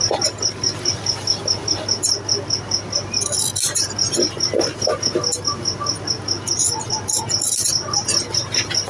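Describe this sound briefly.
Scissors snipping through cotton fabric, trimming close along a seam.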